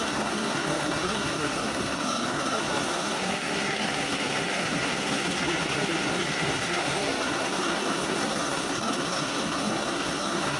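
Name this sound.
pile driver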